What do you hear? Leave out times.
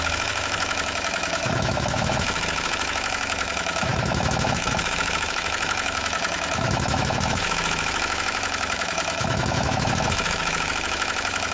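Enjomor 6cc petrol hit-and-miss model engine running on its own.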